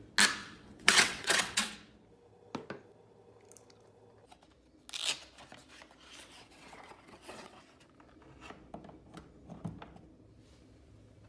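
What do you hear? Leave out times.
Plastic lid of a five-gallon paint bucket being pried and torn open with a painter's hand tool.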